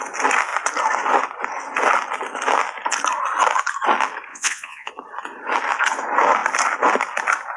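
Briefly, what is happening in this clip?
Close-miked crunching and chewing of a mouthful of shaved ice coated in matcha powder: a dense run of crackles and crunches with a couple of brief pauses.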